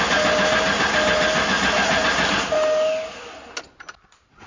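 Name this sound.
car starter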